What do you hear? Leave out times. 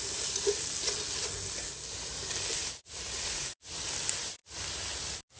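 Vegetables and rice stir-frying in a nonstick pan: a steady sizzling hiss, with a spatula scraping and knocking against the pan now and then.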